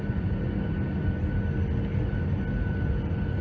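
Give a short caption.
Jet airliner engines and cabin noise heard from inside the passenger cabin during taxi onto the runway.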